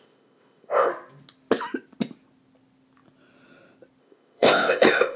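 A woman coughing in several fits: a harsh cough about half a second in, a few short sharp coughs just after, then a louder run of coughs near the end.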